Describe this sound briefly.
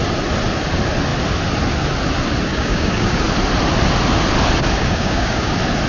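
Rushing water of waterfalls and cascades, a steady even rushing noise.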